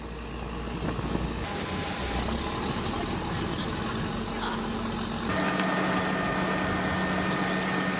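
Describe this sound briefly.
Motors aboard a fishing boat running with a steady hum, with wind on the microphone. The pitch of the hum changes abruptly several times.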